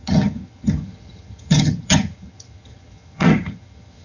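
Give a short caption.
A padlock being handled.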